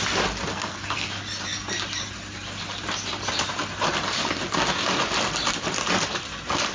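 Scissors snipping through the top of a paper bird-seed sack, with the sack rustling: a run of irregular crisp clicks and crackles, denser in the second half.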